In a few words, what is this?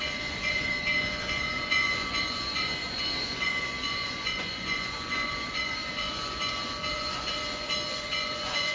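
steam locomotive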